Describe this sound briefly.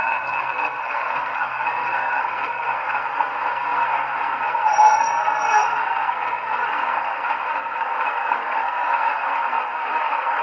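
Bachmann Class 40 model diesel locomotive's DCC sound decoder playing a recording of its English Electric diesel engine through small speakers, steady throughout, with rattling from the model running on the track as it rolls in and comes to a stand.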